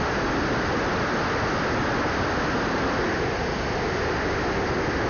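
Steady rushing noise of an RC turbine jet in flight, heard from its onboard camera: air rushing past the airframe together with the Swiwin SW60 turbine running.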